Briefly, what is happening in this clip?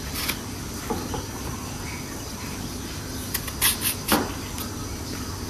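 A kitchen knife cutting eggplant on a cutting board: about eight short, sharp, irregular cuts over a steady low background hum.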